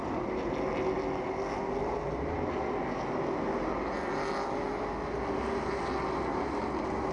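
Race car's engine running steadily at low speed, heard up close from on board, an even drone with a steady hum and low rumble beneath it.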